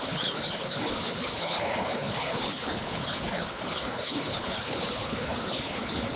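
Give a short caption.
Small birds chirping over and over in quick, short notes.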